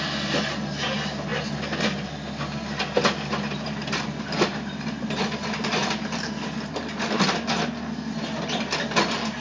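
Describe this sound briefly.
Foton FR150-7 crawler excavator's diesel engine running steadily under load, with frequent sharp metallic clanks and knocks from the working machine as it moves and digs.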